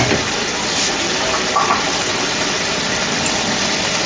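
Bottle gourd curry in poppy-seed and mustard paste simmering in an aluminium kadai, a steady soft bubbling. There is a sharp click about a quarter second in.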